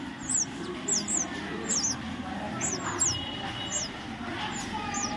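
Common myna (shalikh) nestlings begging with thin, high, short chirps that fall in pitch, repeated steadily about twice a second and often in pairs.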